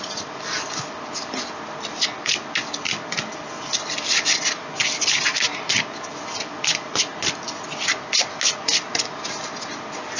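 A deck of tarot cards being shuffled by hand: an irregular run of short, crisp card-on-card slaps and flicks, sparse at first and coming thick and fast from about two seconds in.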